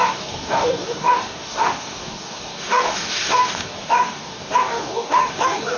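Belgian Shepherd puppy yipping: about a dozen short, high-pitched barks in quick succession, some rising then falling in pitch.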